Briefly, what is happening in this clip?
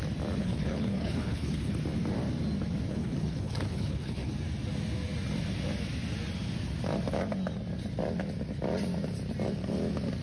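A procession of heavy cruiser and touring motorcycles riding slowly past one after another, their engines running in a steady low drone with occasional short revs.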